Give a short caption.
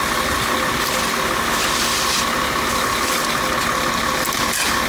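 Truck engine running steadily at constant speed.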